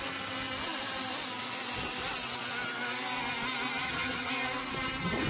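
Small two-stroke engines of radio-controlled racing boats, an outrigger and a hydroplane, running flat out across the water: a loud, steady high-pitched buzzing whine.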